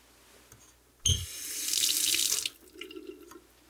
water sink turn tap quick short thud squeak water run a little
recorded with Sony PCM-D50, Tascam DAP1 DAT with AT835 stereo mic, or Zoom H2